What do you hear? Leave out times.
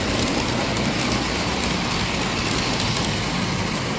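Prewar Lionel 225E O gauge locomotive and its passenger cars running on tinplate three-rail tubular track.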